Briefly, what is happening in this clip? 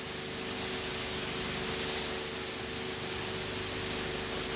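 Steady hiss with a steady hum underneath, the background noise of an old film transfer to video.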